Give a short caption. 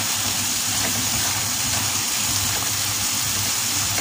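Chopped cabbage and other vegetables frying in a pan, a steady faint sizzle as they are stirred with a wooden spatula, with a few light knocks of the spatula against the pan.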